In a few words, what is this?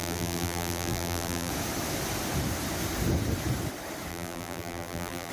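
rushing water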